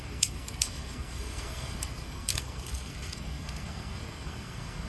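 Steady low rumble of road traffic, with a few short sharp clicks near the start and one about halfway through.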